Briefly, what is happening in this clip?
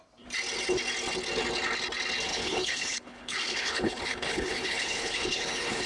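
Scroll saw with a new number 7 reverse-tooth blade cutting the key and keyhole joints into wooden track pieces.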